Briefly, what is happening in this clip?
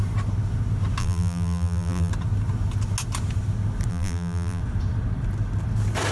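An AUTEC EV-2 automatic car wash heard from inside the car's cabin. A steady low hum runs under scattered ticks of drips and one sharp click.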